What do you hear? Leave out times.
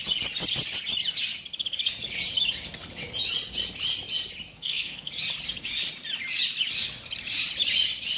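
A large flock of budgerigars chirping and chattering continuously, many birds at once.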